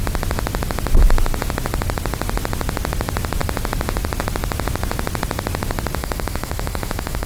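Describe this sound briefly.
Small battery-powered carry-case air compressor running hard with a rapid, even chatter, loud and harsh through a cheap webcam microphone.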